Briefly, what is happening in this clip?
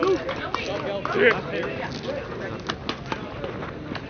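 Spectators at a baseball game talking and calling out.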